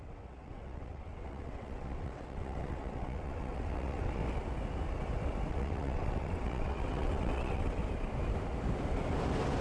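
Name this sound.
wind noise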